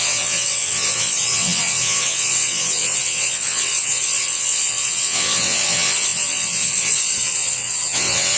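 A power tool running steadily with a high-pitched hiss, over a faint steady hum of shop machinery.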